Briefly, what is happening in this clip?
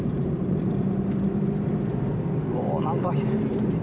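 Suzuki Swift Sport ZC33S's 1.4-litre turbocharged four-cylinder, fitted with an upgraded stock-shape turbo, running hard at speed, heard from inside the cabin as a steady engine drone.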